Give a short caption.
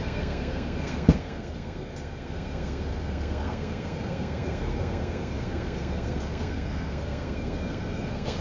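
Inside a NABI 416.15 transit bus under way: a steady engine and drivetrain drone with a constant high whine and body rattles.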